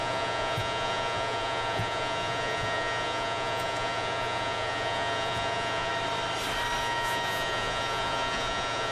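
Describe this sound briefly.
Steady background drone and hiss with several steady high whining tones, the kind of fan and electrical room noise a desk microphone picks up beside a running computer.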